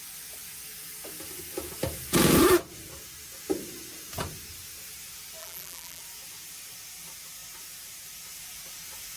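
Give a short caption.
Truck tire repair work: scattered knocks over a low steady noise.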